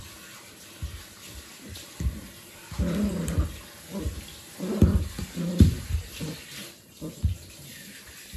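Kooikerhondje puppy tugging and dragging a plastic doll across a carpeted floor: irregular scuffling and dull knocks, busiest around the middle.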